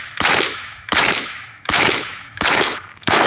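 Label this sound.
submachine gun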